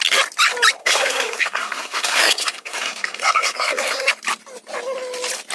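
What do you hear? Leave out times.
Water splashing and dribbling as a plastic toy truck cab is rubbed and rinsed by hand in shallow water, with a wavering pitched sound coming and going over it.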